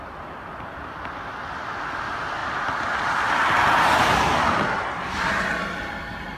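A car passing on the road, its tyre and engine noise swelling to a peak about three and a half seconds in and then fading, with a smaller second swell just after.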